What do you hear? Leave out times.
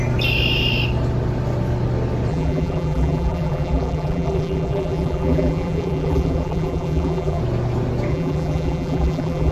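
Outdoor garden ambience: a steady low hum.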